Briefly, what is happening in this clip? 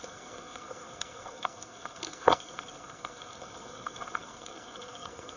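Underwater ambience from the footage's own sound.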